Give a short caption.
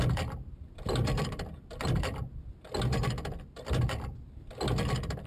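Magnetic Flagman wigwag railroad crossing signal running on 12 volts, its swing arm clacking back and forth in a steady, even rhythm as the magnets pull it from side to side.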